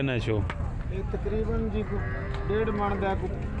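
Cattle lowing: a loud call falling in pitch dies away just after the start, then a second, longer and steadier call runs from about a second in to past the middle.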